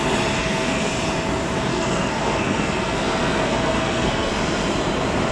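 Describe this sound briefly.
Asiana Cargo Boeing 747-400 freighter landing: the steady, loud rush of its four jet engines, with a faint steady tone through it.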